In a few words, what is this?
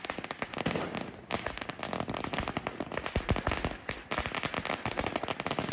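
firecracker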